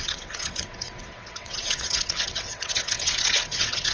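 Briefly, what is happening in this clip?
Putty with foam beads mixed in being squeezed and kneaded between the fingers, giving an irregular stream of small crackles and squishes.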